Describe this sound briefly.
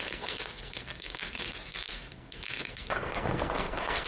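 Wrapper of a Cadbury Dairy Milk Silk chocolate bar crinkling and tearing as it is handled and opened, in bursts with short pauses.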